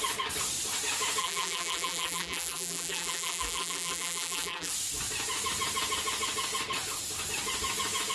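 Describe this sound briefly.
e-Power X9 airless paint sprayer running while paint is sprayed: the pump drones with a fast, even pulsing buzz over the hiss of paint from the spray gun.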